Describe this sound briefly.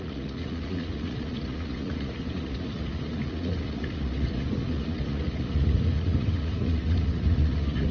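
Steady rain falling, an even hiss.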